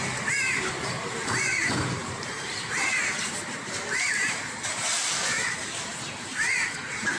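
Crows cawing repeatedly, about seven short caws roughly a second apart. A brief rustle comes about four and a half seconds in.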